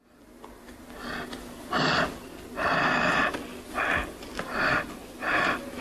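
Cheetah making a series of short breathy sounds, one roughly every second, beginning just after the start; the loudest and sharpest comes about two seconds in, followed by a longer one.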